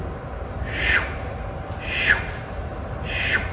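Thumb pressed and swept through fine sand on a glass light table, three soft swishes about a second apart as flower petals are drawn.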